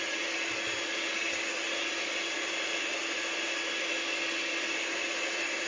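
Electric hand mixer running steadily at an even pitch, its beaters turning through cake batter in a stainless steel bowl.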